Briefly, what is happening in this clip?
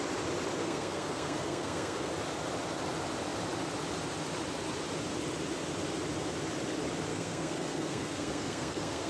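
Shallow stream rushing over stones and a small step in its concrete channel: a steady rush of water.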